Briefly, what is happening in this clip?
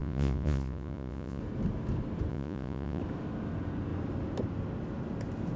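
Steady engine and tyre noise of cars cruising side by side, heard from inside one of them, with no hard acceleration.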